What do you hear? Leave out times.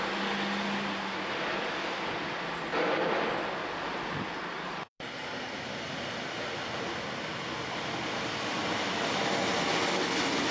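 A Sprinter-family diesel multiple unit running into a station past the platform: a steady rumble of engine and wheels that swells as the carriages pass close by.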